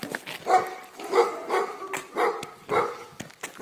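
A dog barking over and over, roughly one to two barks a second.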